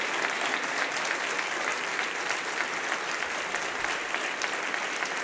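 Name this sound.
audience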